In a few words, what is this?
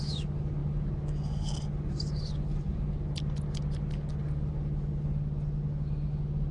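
snoring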